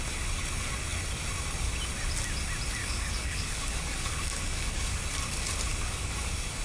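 Steady outdoor background noise: a low rumble with hiss. Faint bird chirps run in a quick series about two and a half seconds in, and a few faint clicks or rustles follow.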